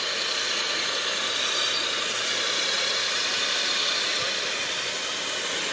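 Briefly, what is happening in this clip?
Small electric motors driving the rod actuators of a model excavator's boom, arm and bucket, giving a steady high whirring hiss as the arm moves.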